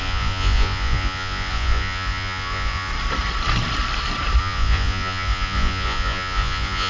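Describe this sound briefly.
Water sloshing and lapping against the hull of a small open boat, over a steady low rumble.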